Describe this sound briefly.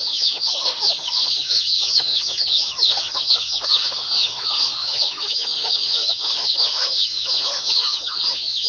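A flock of chickens feeding, clucking here and there, over a steady high chorus of many rapid peeping calls that runs without a break.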